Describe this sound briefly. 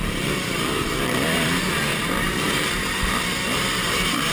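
Dirt bike engine revving up and down as it is ridden over rough trail, with sharp knocks now and then.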